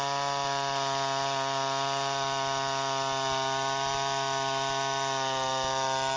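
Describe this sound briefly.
Stihl 070 two-stroke chainsaw ripping lengthwise through a log to cut boards freehand.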